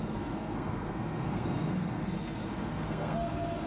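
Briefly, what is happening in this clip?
Steady industrial machinery noise: a constant rumble with a low hum.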